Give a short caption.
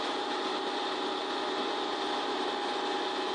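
Truck-mounted down-the-hole water well drilling rig drilling, driven by air from its compressor: a steady, loud mechanical noise with a constant whine over it.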